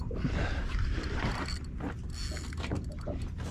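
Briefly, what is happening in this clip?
Fishing reel being wound while fighting a hooked snapper, with mechanical clicks and rod-handling knocks over a steady low rumble.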